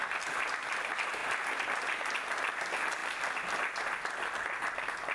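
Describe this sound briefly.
Audience applauding.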